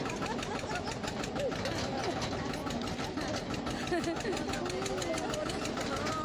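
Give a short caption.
Tractor's diesel engine running steadily while pulling a farm trailer.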